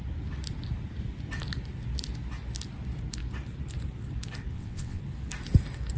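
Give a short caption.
Kitten mouthing and chewing on a finger: scattered small wet clicks and smacks over a low rumble of the hand handling it close to the microphone.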